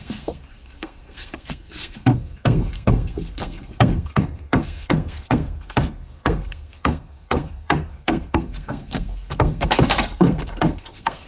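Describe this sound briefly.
Hammer striking wooden railing timber in bursts of rapid knocks, with short pauses between the bursts.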